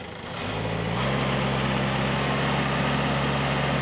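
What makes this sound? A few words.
forklift engine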